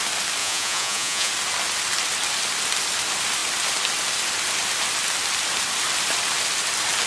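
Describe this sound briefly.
Heavy rain on a tin roof: a steady, even hiss of dense drops.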